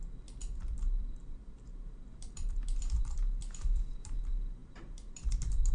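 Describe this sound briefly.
Computer keyboard keys tapped in short, irregular runs of clicks, over a steady low hum.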